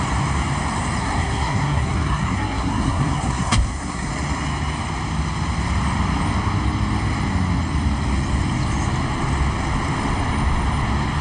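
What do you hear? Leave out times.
A car driving in city traffic: steady engine and road rumble.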